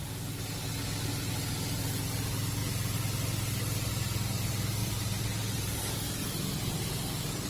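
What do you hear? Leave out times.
Carpet-cleaning extraction wand worked in strokes across the carpet: a steady hiss of spray and suction over a low, even machine hum.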